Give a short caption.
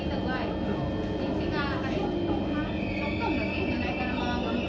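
Inside an MRT train carriage at a station: a steady hum of the train's running equipment, with passengers talking in the background and a few short clicks.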